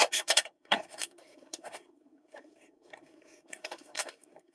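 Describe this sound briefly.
Furniture being assembled at a workbench: several short bursts of a cordless driver running screws in, among knocks and clatter of boards and tools.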